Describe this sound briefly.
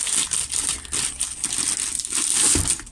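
Packaging crinkling and rustling as a diamond painting kit is opened by hand.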